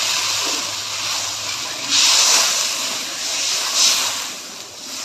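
Water sizzling and hissing as it hits hot oil and fried spices in an aluminium kadai. The hiss slowly dies down, with louder surges about one and a half seconds in and again about three and a half seconds in as the mixture is stirred with a spatula.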